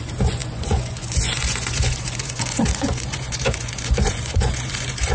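Silicone spatula scraping and prying smashed potato that has stuck to the nonstick plates of an electric waffle iron: irregular scrapes with light taps against the plate, several a second.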